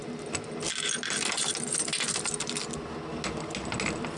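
A bunch of keys jangling in a hand, with a few separate sharp clicks near the end as the door is worked.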